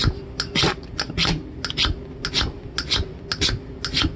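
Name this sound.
ferro rod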